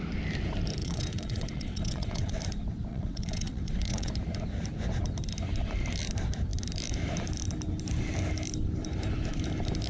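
Shimano Nexave 2500 spinning reel being wound, its gears and rotor giving a fine clicking whirr in short spells with brief pauses, as line is taken in while a darting lure is worked. A steady low rumble runs underneath.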